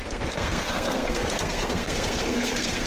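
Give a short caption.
Mountain bike descending a rough, rocky trail, heard through a handlebar-mounted camera: a constant rumble of the tyres with rapid rattling and knocking of the bike over rocks and roots, and wind rushing on the microphone.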